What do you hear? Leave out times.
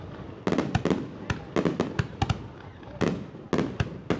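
Fireworks display of rockets launching and bursting.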